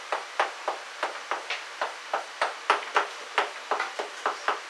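Chalk tapping and scraping on a blackboard as characters are written by hand: a quick run of short, sharp taps, about three or four a second.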